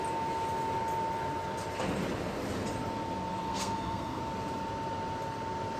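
Inside an R62A New York City subway car: a steady rumble with a continuous high whine, which breaks off briefly about two seconds in.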